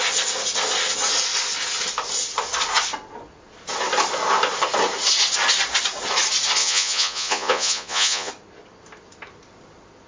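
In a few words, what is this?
air blow gun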